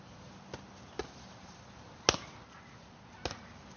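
Punches landing on boxing focus mitts: four sharp slaps at uneven intervals, the one a little past halfway the loudest.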